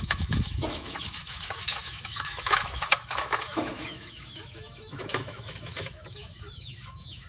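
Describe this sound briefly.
Hands rubbing and handling raw whole fish against a stainless steel bowl, with many small scrapes and knocks on the metal.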